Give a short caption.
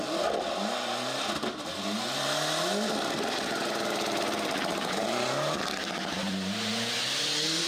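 Rally cars at full attack on a special stage: engines revving hard and climbing in pitch again and again through quick gearshifts, over tyre and road noise.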